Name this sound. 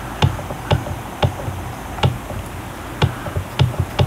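ticking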